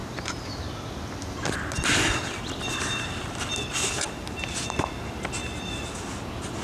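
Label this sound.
clicking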